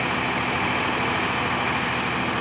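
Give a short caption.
Eicher 650 tractor's diesel engine running steadily while its hydraulics tip up the loaded trolley.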